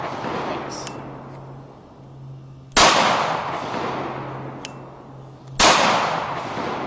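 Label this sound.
pistol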